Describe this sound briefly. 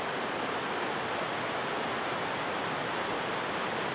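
Chilliwack River rushing over rapids: a steady rush of whitewater with no change in level.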